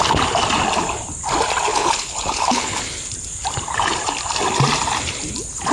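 Creek water sloshing and splashing in irregular surges as people wade and move through it, with a few brief sharper splashes.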